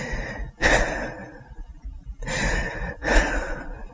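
A woman breathing in and out audibly, a couple of quick, hard breaths. She is demonstrating the wrong way to breathe in, with the shoulders raised, which she warns leads to hyperventilation.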